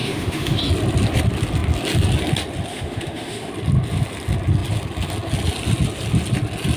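Metallic foil gift wrap crinkling and crackling as small hands handle it and tear it open, in irregular bursts with scattered sharp crackles.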